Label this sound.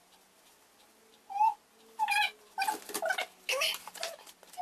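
artificial Christmas tree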